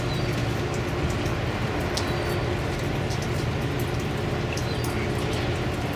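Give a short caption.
Steady low diesel drone from the container ship and her escorting tug, with a few hum lines that stay at the same pitch throughout.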